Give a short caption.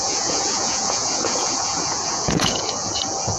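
Steady insect chorus chirring in the background.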